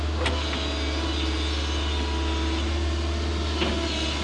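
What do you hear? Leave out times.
Kobelco SK160 excavator's diesel engine running steadily under work, with scattered knocks and scrapes as the bucket breaks up a frozen pile of dirt, about half a dozen of them sharper than the rest.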